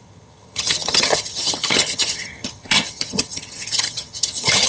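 Paper-cardboard soap box being opened by hand: irregular crackling, rustling and clicking of the carton as its folded flaps are prised apart, starting about half a second in.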